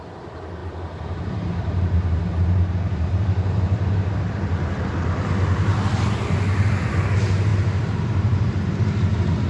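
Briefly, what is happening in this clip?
Canadian Pacific SD60 diesel locomotives approaching under power: a steady low engine rumble that grows slowly louder.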